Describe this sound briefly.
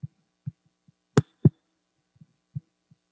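Scattered thumps and knocks.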